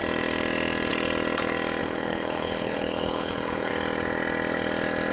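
Small portable single-piston air compressor running steadily as it pumps air through its hose into a car tyre that is nearly full. One sharp click about a second in.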